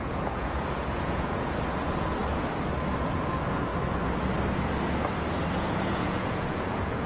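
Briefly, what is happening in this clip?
Road traffic: cars driving past at a roundabout, a steady wash of engine and tyre noise.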